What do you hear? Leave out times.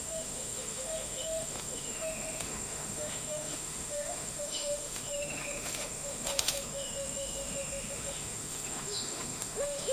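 Natural bush ambience: a steady high-pitched insect drone under scattered bird chirps and whistles.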